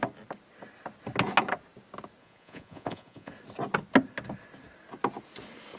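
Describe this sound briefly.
Plastic dash trim panel on a Ford F-150 being worked loose by hand and with a screwdriver.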